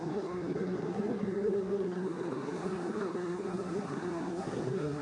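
A pack of Brisca F2 stock car engines racing together: many engines running at once, their tones overlapping in a loud, steady din.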